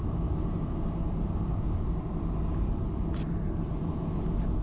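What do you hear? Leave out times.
Car driving at city speed, heard from inside the cabin: a steady low rumble of road and engine noise.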